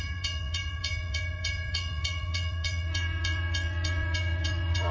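Steam train sound: a steady rumble with a regular chuff about four beats a second, joined by a train whistle chord from about three seconds in that grows fuller near the end.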